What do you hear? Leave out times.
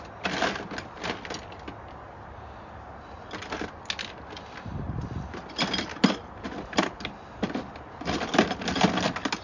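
Scattered clicks, taps and light metallic rattles of hand tools and screws being handled while a car's interior trim panel is refitted, coming in several short irregular bursts.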